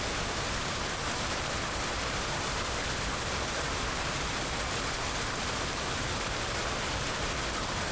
Soundscapes > Nature
Arizona Monsoon, Rain sound
Rain from a Monsoon in Arizona, recorded by me on July 6th 2025, with the occasional far away thunder roaring. Around #11:35 is a BIG close-by lightning strike! My first soundscape recording, there may be faint background noises from time to time!
Arizona, Lightning, Monsoon, Rain, Storm, Thunder, Thunderstorm, Weather